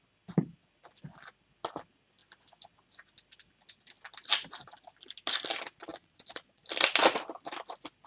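Foil wrappers of baseball card packs crinkling as the packs are handled, and one wrapper being torn open. Irregular crackles, loudest about halfway through.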